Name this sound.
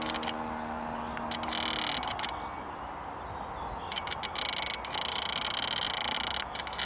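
model plane engine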